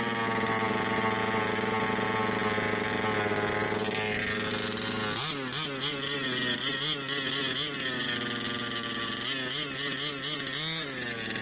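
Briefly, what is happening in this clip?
HPI Baja 5B 1/5-scale RC buggy's two-stroke petrol engine revved again and again in throttle blips, its pitch rising and falling each time.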